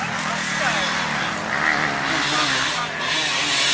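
Enduro dirt bike engine running at low, gently varying revs, with people talking in the background.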